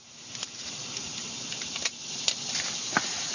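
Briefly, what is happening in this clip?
Scattered sharp metallic clicks and clinks of a wrench working on the oil drain plug under the truck, over a steady hiss.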